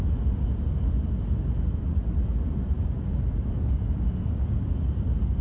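Steady running noise inside the passenger cabin of an N700S Shinkansen at speed: an even rumble, strongest in the bass, with no distinct events.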